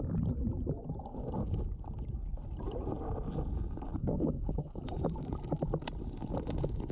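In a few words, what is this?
pinpointer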